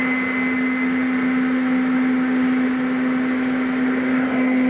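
Small electric ducted fan (EDF) running steadily at high power during hand launch and climb-out: a whirring rush with a steady low hum.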